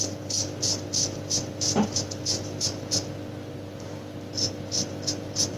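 Short strokes of a replaceable-blade straight razor cutting stubble on the chin, a dry scraping rasp about three times a second, with a brief pause about three seconds in before the strokes resume.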